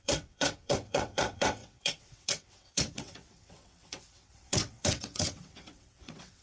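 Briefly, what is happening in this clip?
Hand hammer striking a red-hot steel bar on the horn of an anvil, bending it round into a ring.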